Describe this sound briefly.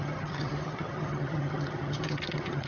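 Small dice clicking as they are handled on a craps layout.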